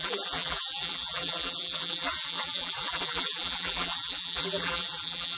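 Steady, even hiss with no breaks, the background noise of an old low-quality video recording, with faint indistinct sounds beneath it.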